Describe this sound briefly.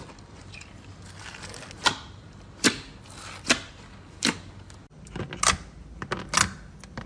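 Hands poking, pressing and squeezing slime, making a string of sharp pops and clicks as air pockets burst.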